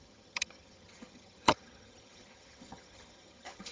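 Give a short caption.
Sharp metallic clicks and taps of thin sheet-metal strips and a welding clamp being handled on a steel workbench.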